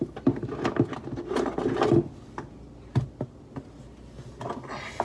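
Rummaging through an overhead kitchen cabinet: spice containers being shifted about, giving a run of irregular light knocks and clatters, with a brief rustle near the end.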